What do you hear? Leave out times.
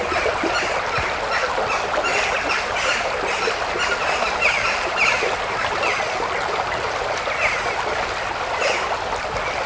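A shallow stream flowing over stones: a steady rush of water with many quick gurgles and bubbling plinks over it.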